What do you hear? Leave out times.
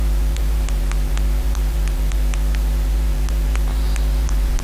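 Fingernails tapping quickly and irregularly on the touch screen of an older LG phone while texting.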